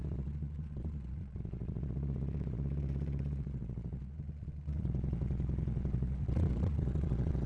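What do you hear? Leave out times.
Motorcycle engine running steadily at road speed.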